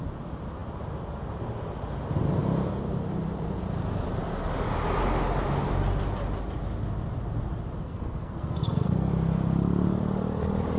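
Road traffic close around a slow-moving electric scooter, with the low, steady running of a bus's and a truck's engines alongside. A broad hiss swells around the middle, and the engine sound grows louder near the end.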